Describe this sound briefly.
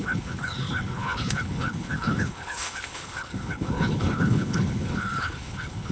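A flock of Canada geese honking in a dense, continuous chorus of short calls, with gusts of wind rumbling on the microphone now and then.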